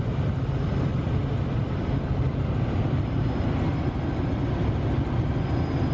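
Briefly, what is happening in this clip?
Steady engine and rotor drone of a Robinson helicopter in cruise flight, heard from inside the cabin, with a faint high whine that comes and goes.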